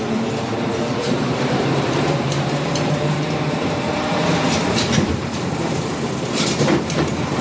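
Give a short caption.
Cabin of a ZiU-682GM1 trolleybus under way: the electric traction motor's whine glides in pitch over road rumble and body rattle.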